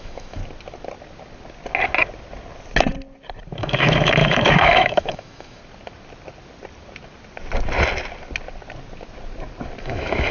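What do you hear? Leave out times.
Water rushing and bubbling heard underwater, coming in bursts, with a few sharp clicks.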